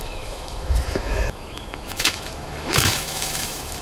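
A golf iron swung from rough grass: a short swish ending in a sharp strike of the clubface on the ball about three seconds in. A fainter tick comes just before it.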